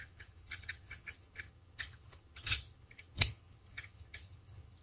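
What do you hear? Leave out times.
Kwikset SmartKey lock cylinder and its key handled in the fingers: a scatter of small metallic clicks and ticks.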